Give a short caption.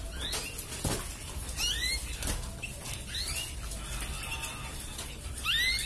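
Red canary chirping: repeated short rising notes in small bursts of a few at a time, with occasional sharp clicks over a low steady hum.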